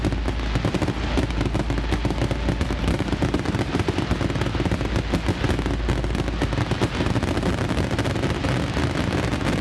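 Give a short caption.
Dense, rapid barrage of aerial fireworks shells bursting and crackling, the bangs coming too fast to count, with no let-up.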